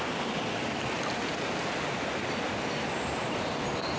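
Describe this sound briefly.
River running fast and high after heavy rain, a steady rushing of water.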